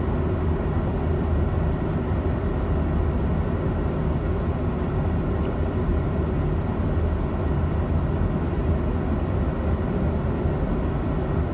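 A car's steady low rumble heard from inside the cabin.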